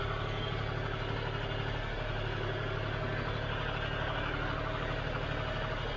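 John Deere 5039D Power Pro tractor's three-cylinder diesel engine running at a steady speed while the tractor drives along a dirt farm track, heard from the driver's seat.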